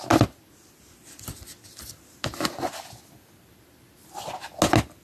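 Plastic movie cases clacking as they are handled, two sharp double clacks, one near the start and one near the end, with faint rustling between.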